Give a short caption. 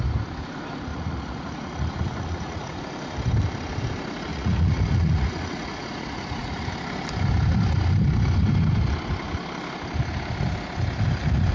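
BMW 730d's straight-six diesel engine running quietly as the car pulls slowly past and away, under irregular gusts of wind buffeting the microphone.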